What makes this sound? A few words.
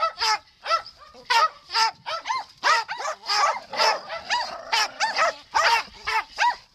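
dog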